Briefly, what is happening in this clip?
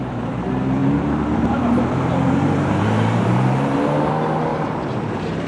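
Ferrari 360 Spider's V8 engine pulling away at low speed.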